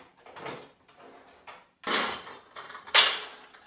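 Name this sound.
paper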